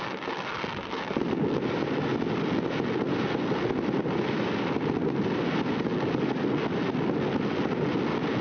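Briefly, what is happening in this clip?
Fireworks display: a dense, continuous barrage of bangs and crackle from aerial shells and rising comets.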